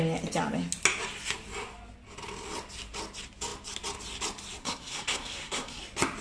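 Scissors cutting through a sheet of pattern paper, with irregular snips and the paper rustling and scraping as it is handled on the table.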